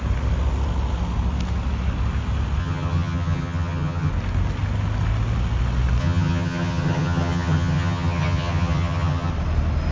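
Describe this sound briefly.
Wind buffeting the phone's microphone as a steady low rumble, mixed with the hum of road traffic.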